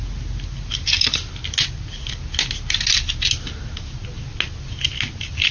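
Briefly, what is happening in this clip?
Small plastic parts of a Transformers Windcharger toy car clicking and scraping as it is handled, with scattered sharp clicks.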